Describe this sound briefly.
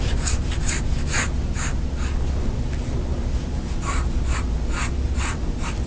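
Pencil strokes on paper.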